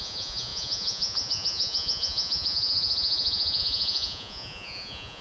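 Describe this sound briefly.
Wood warbler singing.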